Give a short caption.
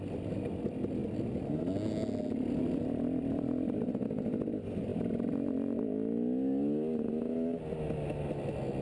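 Dirt bike engine running under load while ridden, its pitch rising and dropping with the throttle and gear changes. The revs climb sharply a few times.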